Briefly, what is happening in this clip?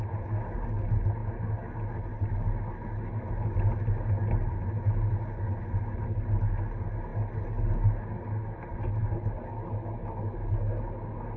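Steady rumble of a ride-on miniature train's cars rolling along the rails, heard close to the rear car's wheels, with the loudness rising and falling slightly.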